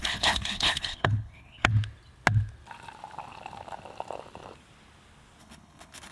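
Hand folding saw cutting through a dead branch with quick strokes, followed by three sharp knocks, each with a low thud. Then hot chaga tea poured from a metal coffee pot into an enamel mug for about two seconds.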